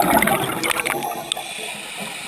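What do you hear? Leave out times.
Scuba diver breathing through an open-circuit regulator underwater.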